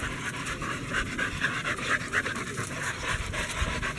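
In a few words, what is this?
dog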